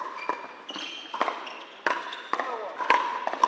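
Pickleball paddles striking a hard plastic ball, a run of about six sharp pocks with a short ring, echoing in a large indoor hall.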